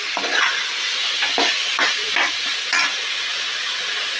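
Chicken pieces sizzling in hot oil in a metal kadai, with a steel spoon scraping and turning them in several short strokes over a steady frying hiss.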